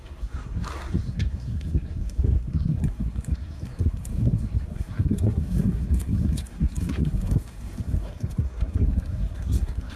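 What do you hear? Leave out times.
Hoofbeats of a saddled mustang walking over soft, sandy corral dirt, a steady run of dull low thuds.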